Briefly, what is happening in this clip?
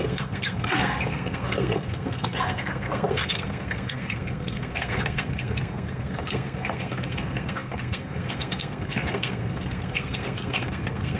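Someone eating: chewing and mouth noises with scattered clicks and knocks of utensils and dishes, irregular throughout.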